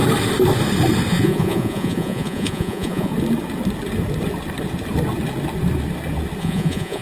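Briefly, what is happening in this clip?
Scuba regulator breathing heard underwater.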